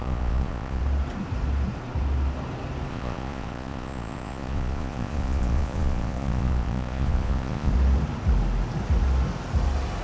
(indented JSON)
{
  "title": "Mile Square, Indianapolis, IN, USA - Cars on the Circle",
  "date": "2015-01-03 14:53:00",
  "description": "Cars driving across the wet bricked road surface of the Circle at the center of downtown Indianapolis.",
  "latitude": "39.77",
  "longitude": "-86.16",
  "altitude": "248",
  "timezone": "America/Indiana/Indianapolis"
}